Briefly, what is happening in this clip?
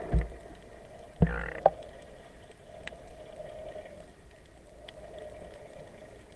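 Muffled underwater sound picked up by a submerged camera: a steady low hum with water noise.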